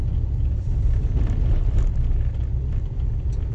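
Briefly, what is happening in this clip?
A car driving along an unpaved dirt road: a steady low rumble of engine and tyres, with scattered small clicks and knocks over the rough surface.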